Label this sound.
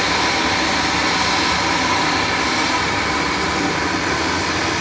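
turboprop engine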